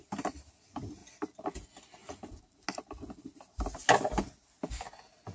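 Small plastic toy figures being handled and moved about in a clear plastic tub of water: a scatter of light, irregular knocks and clicks against the plastic, the loudest cluster about four seconds in.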